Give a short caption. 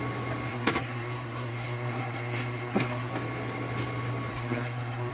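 A steady low electrical hum with faint thin high whines above it, and a few soft taps scattered through.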